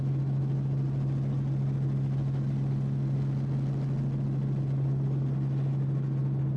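Helicopter engine and rotor noise heard from inside the cabin: a loud, steady drone dominated by a deep constant hum, with no change in pitch while the helicopter flies low just above the grass.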